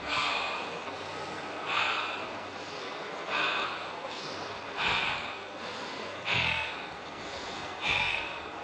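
A swimmer in a cold river breathing hard in short, sharp gasps, about one every second and a half, over the steady rush of the water.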